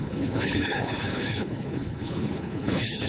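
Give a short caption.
Diesel locomotive running at speed, heard from inside its cab: a steady heavy rumble of engine and wheels on the rails.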